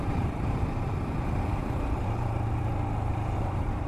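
Royal Enfield Himalayan Scram 411's 411 cc single-cylinder engine running at steady revs as the motorcycle is ridden off-road over loose gravel.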